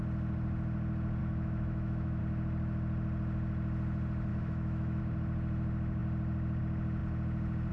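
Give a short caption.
Ferry boat's engine running steadily.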